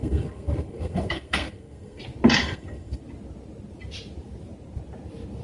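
Scattered knocks and rustling of a person being shifted and repositioned on a padded treatment table, with one louder brief sound about two seconds in.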